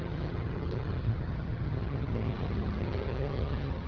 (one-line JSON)
{"title": "Gongguan Station, Taipei City - MRT station", "date": "2016-03-01 14:33:00", "description": "Outside MRT station, Go into the station, Traffic Sound", "latitude": "25.01", "longitude": "121.53", "altitude": "19", "timezone": "Asia/Taipei"}